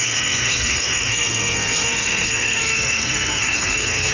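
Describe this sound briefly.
Strummer 280 rear freehub on a spinning bicycle wheel, its pawls clicking so fast that they run together into a steady buzz.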